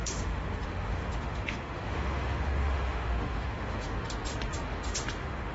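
Light, sharp clicks and taps, typical of a red squirrel scrabbling and nibbling at a window ledge, coming in a quick cluster near the end over a low steady rumble.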